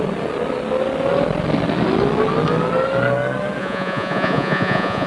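MAN SL200 city bus heard from on board, its drivetrain whining and rising steadily in pitch as it accelerates, then levelling off near the end, over a rumbling engine and road noise.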